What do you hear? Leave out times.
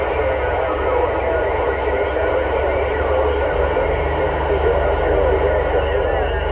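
CB radio receiving skip on single-sideband: the voices of several distant stations come through garbled and overlapping under constant static.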